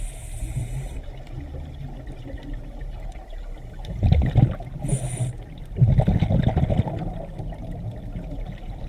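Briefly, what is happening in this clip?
Scuba diver's regulator heard underwater: a short high hiss on some inhales.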